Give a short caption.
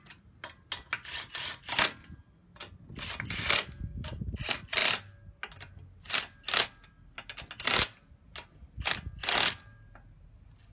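Cordless impact wrench hammering the wheel lug nuts down, in a series of short bursts as it goes from nut to nut, with lighter clicks before the first burst.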